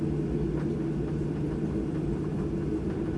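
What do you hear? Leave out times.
Steady hum and rumble inside a jet airliner's cabin as it taxis after landing, with a steady low drone underneath. There is a single brief click late on.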